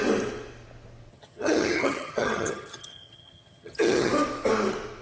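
A man coughing several times in short, sudden bursts.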